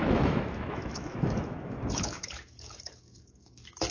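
Hands washing raw meat in a plastic basin of water: loud splashing and sloshing for about the first two seconds, then softer drips and small splashes, with another short splash near the end.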